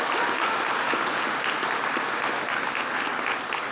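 Audience applauding, the clapping easing off toward the end.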